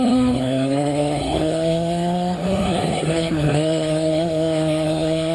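Kart engine at full throttle, pitch rising steadily as it gathers speed, then dropping briefly about two and a half seconds in as the throttle comes off through a bend before climbing again.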